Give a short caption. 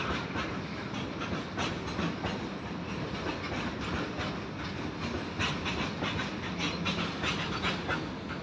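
A freight train of covered goods wagons rolling past, its steel wheels clattering steadily over the rail joints in a continuous clickety-clack over a rumble.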